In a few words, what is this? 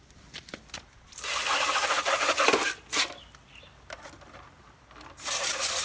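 garden hose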